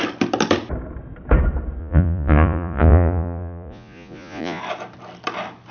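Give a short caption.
Tech Deck fingerboard clacking on a table-tennis table top and a cardboard ramp: irregular sharp clacks of the board being flicked, flipping and landing, with scraping and rolling between.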